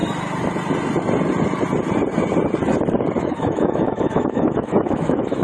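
Motorcycle running at riding speed, its engine pulsing steadily under a rush of wind and road noise on the microphone.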